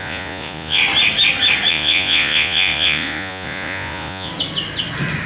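Lovebird giving a quick run of about ten sharp, high chirps, about four a second, starting about half a second in, then a few fainter chirps near the end.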